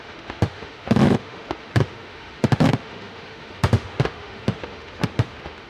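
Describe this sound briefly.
Daytime fireworks: aerial shells bursting in loud, sharp bangs, some single and some in quick strings.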